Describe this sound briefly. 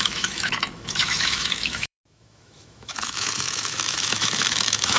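Slime being squeezed and kneaded by hand in a bowl: wet squishing with crackling and popping of trapped air, in a run of separate squeezes broken by brief pauses.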